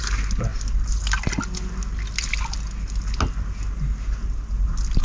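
Water dripping and trickling from a tipped plastic pitcher, with a few sharp clinks, the clearest about three and four and a half seconds in, as drinking glasses are handled on a plastic tray.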